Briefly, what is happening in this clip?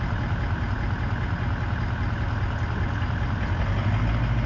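Toyota LandCruiser 200 series 4.5-litre V8 turbodiesel idling steadily, heard from underneath the vehicle, warm for checking the automatic transmission fluid level at the check plug.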